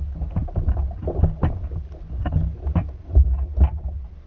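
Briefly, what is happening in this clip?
Choppy water slapping and knocking against a fishing kayak's hull, with wind rumbling on the microphone. The knocks come irregularly throughout.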